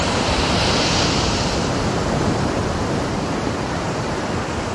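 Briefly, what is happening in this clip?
Ocean surf washing onto a beach.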